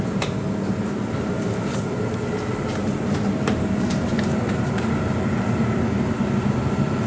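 Steady low rumble of a restaurant kitchen's lit gas range and ventilation, with a few light pats as paratha dough is slapped between the hands.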